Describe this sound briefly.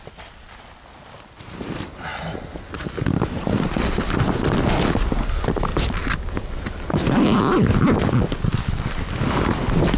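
Fabric of a Bereg Kub 2.20 cube tent rustling and flapping as it is collapsed and folded by hand, with footsteps on snow.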